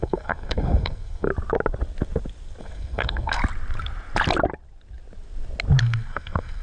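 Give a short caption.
Water sloshing and gurgling around a GoPro in its waterproof housing as a snorkeler swims, the camera dipping under and breaking the surface.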